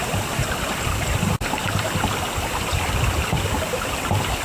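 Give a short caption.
Wind outdoors, with an uneven low rumble of wind on the microphone and a steady hiss.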